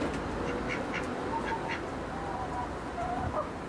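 Birds calling: many short, sharp chirps and a few brief held notes over a steady background hiss.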